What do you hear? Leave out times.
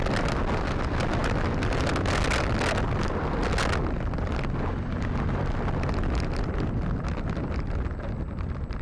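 Wind rushing over the microphone of a camera on a moving motorcycle, over the rumble of the bike riding a rough dirt track, with frequent knocks and rattles from the bumps.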